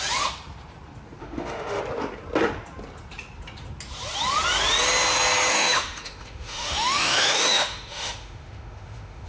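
Power drill run in four trigger pulls, its motor whine rising in pitch as it spins up and then holding steady. The longest run lasts about two seconds, past the middle, and a sharp click ends the second run.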